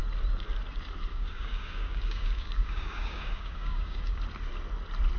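Sea water lapping and splashing around a stand-up paddleboard, under a steady low rumble of wind on the microphone.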